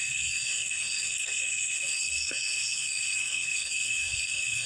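Crickets chirping faintly in the background: a steady high trill with a pulsing chirp about twice a second, and a couple of small clicks.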